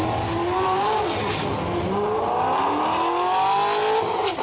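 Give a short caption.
Cammed 2006 Corvette Z06 V8 at full throttle on a quarter-mile drag pass.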